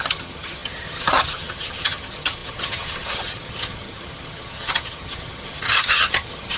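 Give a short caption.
Paper rustling and crinkling in short, scattered bursts as a paper mask and muzzle are handled and held to the face.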